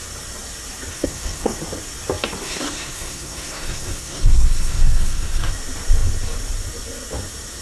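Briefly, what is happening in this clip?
Kitchen sink faucet running while hands are washed under it.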